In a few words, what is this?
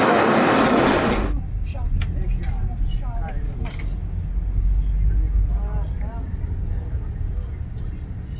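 vehicle interior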